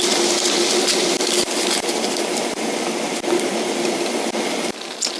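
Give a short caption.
Water at a rolling boil in a wide metal pot, bubbling over a steady hum.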